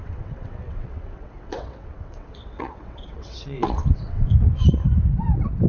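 Sharp knocks of a tennis ball, about a second apart, in the first four seconds; from about four seconds in a louder low rumble takes over, with faint spectator voices.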